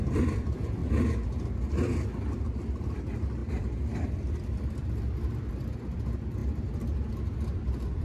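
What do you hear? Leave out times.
Dirt-track race car engines running.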